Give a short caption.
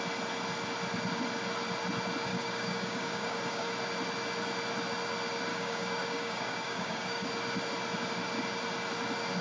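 Vacuum cleaner running steadily.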